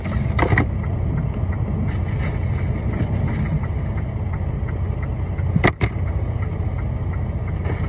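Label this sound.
truck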